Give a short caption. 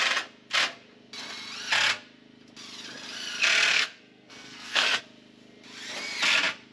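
Power drill driving screws to fasten wooden wall studs, in about a dozen short bursts that each build up and cut off sharply.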